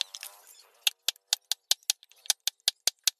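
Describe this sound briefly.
Carving gouge driven by light mallet taps into a wooden block.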